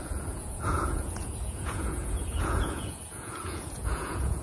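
Steady high-pitched insect chirring, with a few short, fainter mid-pitched sounds about a second apart.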